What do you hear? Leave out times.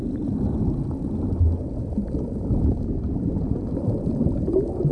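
Muffled underwater sound: a low, rumbling water noise with gurgles and scattered knocks.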